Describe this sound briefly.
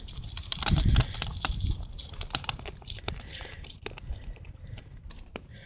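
Sika deer eating dried shelled corn from an open hand, the kernels crunching and clicking between their teeth in a quick, irregular run of sharp cracks.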